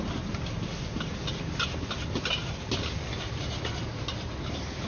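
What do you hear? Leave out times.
Metal spatula scraping and clacking against a steel wok as egg noodles and greens are stir-fried, many quick strokes over the frying, with a steady low rumble underneath.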